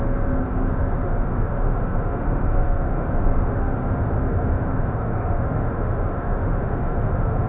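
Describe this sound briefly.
Intercity coach running along a highway, heard from the driver's seat. A steady low engine drone and road rumble, with the engine note shifting a little as the speed changes.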